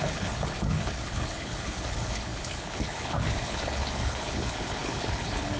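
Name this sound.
frying onion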